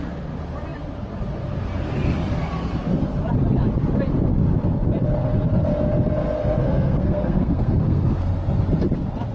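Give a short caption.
Toyota forklift's engine running as it carries and moves a heavy log slab, with people's voices in the background.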